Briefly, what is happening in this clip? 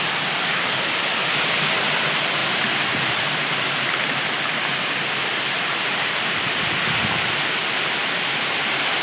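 Waterfall and water spilling over rocks: a steady, loud rush that does not let up. A few short low bumps break through it here and there.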